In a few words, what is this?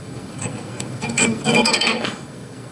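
microwave oven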